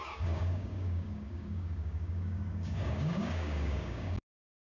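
A car engine running at a steady low pitch, then revving up briefly about three seconds in; the sound cuts off suddenly near the end.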